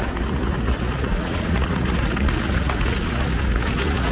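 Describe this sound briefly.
Steady rain, with scattered drops ticking close by, over a low, even rumble of city street noise.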